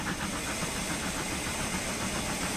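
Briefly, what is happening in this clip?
Steam locomotive W22 running past with its train of carriages: steady wheel and engine noise with a fine even rhythm.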